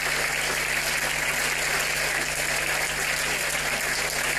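Audience applauding steadily, a dense even patter of many people clapping.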